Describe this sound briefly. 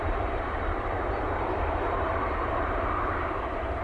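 Airbus A340-200's four CFM56-5C turbofan engines at takeoff power during the takeoff roll: a steady jet roar with a high whine over a deep rumble. It fades gradually as the aircraft moves away down the runway.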